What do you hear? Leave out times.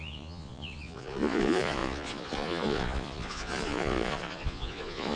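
A few faint bird chirps over a low steady background.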